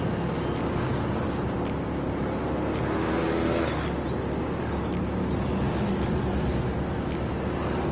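Motorcycle riding along a road: its engine running steadily under wind noise, with traffic passing, an oncoming vehicle a little louder about three and a half seconds in.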